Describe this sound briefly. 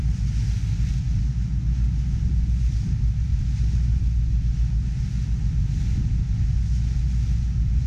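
A ferry's engine running with a steady low rumble.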